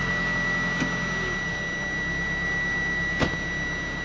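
Toyota Camry's engine idling while the six-speed automatic's gear selector is moved through its positions, with a few sharp clicks from the shifter, to circulate freshly added transmission fluid. Over it runs a steady high-pitched warning tone, which the owner puts down to the hood being open.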